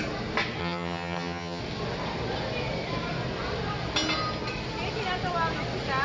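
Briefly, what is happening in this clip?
Sliced vegetables sizzling on a steel teppanyaki griddle.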